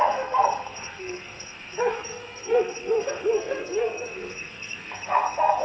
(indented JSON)
{
  "title": "三角崙, Yuchi Township, Nantou County - Frogs chirping and Dogs barking",
  "date": "2016-04-19 18:44:00",
  "description": "Frogs chirping, Sound of insects, Dogs barking\nZoom H2n MS+XY",
  "latitude": "23.93",
  "longitude": "120.90",
  "altitude": "767",
  "timezone": "Asia/Taipei"
}